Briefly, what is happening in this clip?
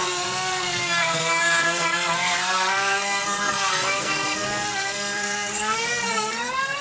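Electric hand planer running as it is pushed along a wooden plank.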